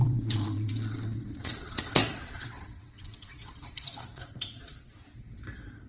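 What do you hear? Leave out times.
Bathroom sink tap running while water is splashed onto the face, rinsing off shaving lather after the last pass, with many small splashes.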